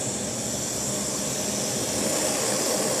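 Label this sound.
vacuum cleaner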